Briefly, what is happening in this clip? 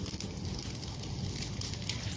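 A brush pile of green leafy branches burning, with scattered crackles and pops over a steady low hum.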